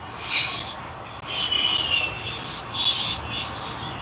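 Scratchy rubbing of a hand against the face close to a webcam microphone, coming in a few short bouts, over a steady low hum.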